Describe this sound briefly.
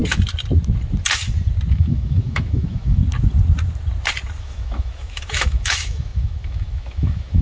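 Rifle shots fired from behind a car.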